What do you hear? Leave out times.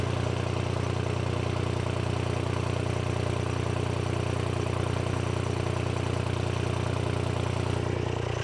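A 5.9 Cummins 24-valve inline-six turbodiesel idling steadily while still warming up after a cold start. It is heard at the tailpipe first.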